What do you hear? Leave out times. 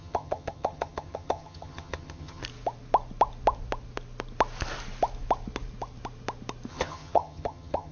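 Close-miked ASMR mouth sounds.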